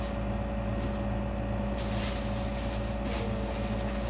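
Steady low machine hum, with brief rustles about two seconds in and again a second later.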